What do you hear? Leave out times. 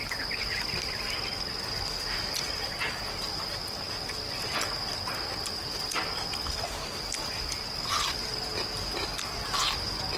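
Crisp bites and chewing of raw chayote.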